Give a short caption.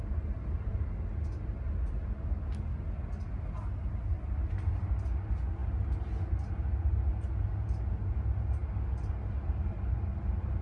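Steady low rumble of wind and machinery at sea, with the drone of a search-and-rescue helicopter hovering off a container ship.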